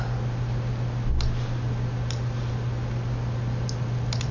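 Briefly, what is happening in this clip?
Computer mouse clicking.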